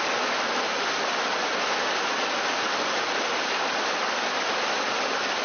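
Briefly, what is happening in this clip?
Steady rush of a mountain stream.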